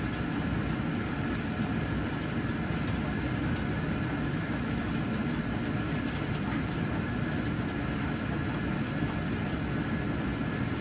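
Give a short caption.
Steady whir of machinery in an IMAX 70mm film projection booth: fans and blowers running evenly.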